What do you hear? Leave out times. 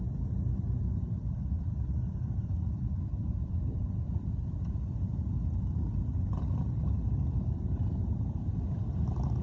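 A long procession of motorcycles riding past, many engines running together in a steady, loud low drone.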